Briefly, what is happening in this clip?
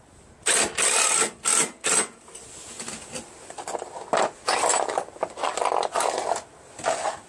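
Cordless impact driver running in several short bursts, hammering as it drives small screws into a snowblower engine's shroud cover.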